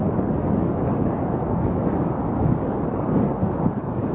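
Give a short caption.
Steady low rumble of road and wind noise from a car driving.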